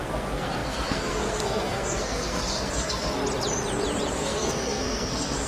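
Small songbirds chirping and trilling, many short high calls, over steady background noise.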